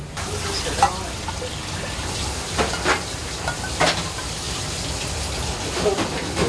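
Wooden steamer box steaming hard: a steady hiss of steam over a low rumble, with a few light clinks and knocks of a ladle against porcelain cups.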